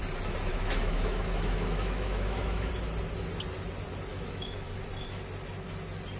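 Steady low hum and rumble of background machinery.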